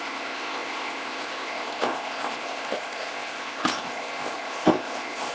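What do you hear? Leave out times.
Hotpoint Ultima WT960 washing machine taking in water early in its cottons 60 wash.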